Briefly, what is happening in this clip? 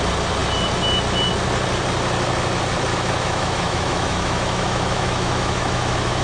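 Twin Volvo Penta inboard marine engines cold-started.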